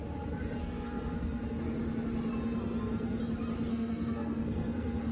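Tannery machinery running: a steady mechanical drone with one constant, unchanging tone.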